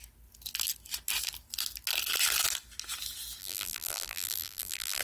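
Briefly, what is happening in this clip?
Baseball card pack wrapper being torn open and crinkled, in a series of short, irregular rips and rustles.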